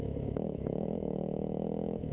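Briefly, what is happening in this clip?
1998 Yamaha YZ400F's four-stroke single-cylinder engine revving up and down with the throttle.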